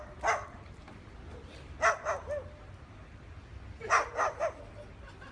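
A dog barking in short sharp barks: two together, two more, then a quick run of four, and one last bark at the end.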